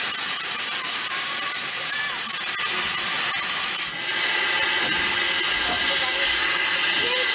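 Narrow-gauge saddle-tank steam locomotive Welsh Pony hissing steam loudly and steadily, with a brief dip about four seconds in.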